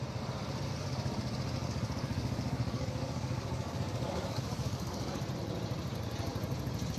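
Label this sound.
motorcycle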